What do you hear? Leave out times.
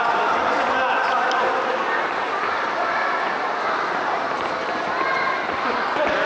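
Spectators and corner men in a sports hall talking and shouting, with scattered sharp thuds of gloved punches landing during an amateur boxing bout.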